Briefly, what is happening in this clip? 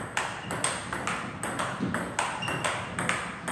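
Table tennis ball being hit back and forth in a fast, continuous rally.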